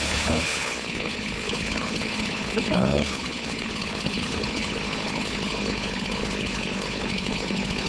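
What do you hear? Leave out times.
Husqvarna 353 two-stroke chainsaw starting in the cold and running steadily, with its carburettor's low and high mixture screws opened up past the limiter stops to richen it for freezing weather.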